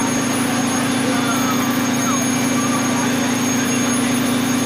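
Steady drone of a fire engine running at pump pressure to supply the hose streams, with faint distant voices.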